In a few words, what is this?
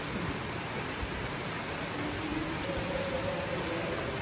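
rain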